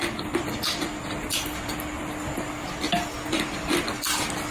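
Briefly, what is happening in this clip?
Close-up eating sounds of green papaya salad: irregular crunchy chewing and wet mouth sounds, with wooden chopsticks clicking against a ceramic plate and bowl. A faint steady hum runs underneath.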